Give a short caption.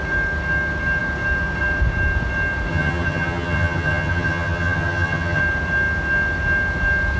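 Level crossing warning bell ringing steadily over a low rumble, while the crossing stays activated with the boom gates down for a run of trams.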